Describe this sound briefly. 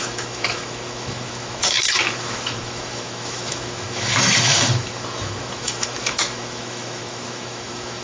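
Scattered clicks and brief clatters of small metal washers and nuts being handled and fitted onto the bolts of a wooden printer-bed mount.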